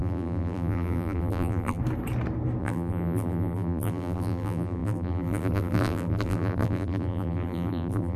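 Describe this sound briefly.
Close-up chewing and biting of wavy-cut French fries, with scattered soft crunches and wet mouth clicks over a steady hum.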